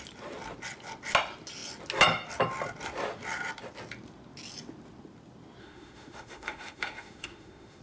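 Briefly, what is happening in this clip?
Steel knife and fork scraping and clinking against a plate while a steak is cut.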